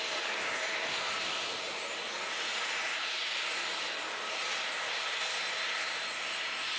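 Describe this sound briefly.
Airbus A340-313's four CFM56-5C turbofan engines at take-off thrust during the take-off roll.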